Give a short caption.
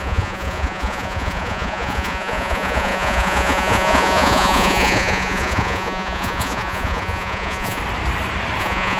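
Street traffic: two vehicles pass by one after another, their engine and tyre noise swelling and fading.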